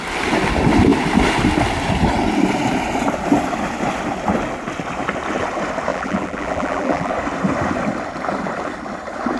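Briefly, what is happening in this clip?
Water sloshing and splashing as a horse carrying a rider wades through a flooded, muddy river.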